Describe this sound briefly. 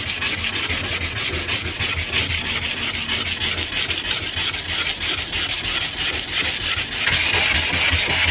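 Sandpaper on a hand sanding block scraping back and forth over a steel cleaver blade in quick, steady strokes.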